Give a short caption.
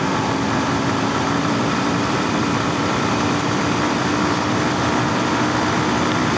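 Yamaha motorcycle engine running at highway speed, with wind rushing over the bike.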